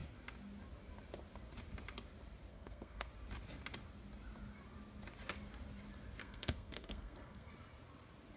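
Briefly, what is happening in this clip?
Multimeter probe tips tapping and clicking against the SMD LEDs of an LED light board, with handling of the board.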